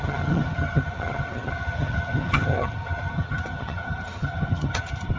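Japanese level-crossing warning bell ringing steadily, about two dings a second, which means a train is approaching or passing. Under it a Keikyu electric train's wheels rumble and knock on the rails.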